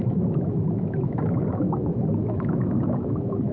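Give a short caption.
Aquarium water bubbling and gurgling steadily, with a constant low wash dotted with many small bubble pops.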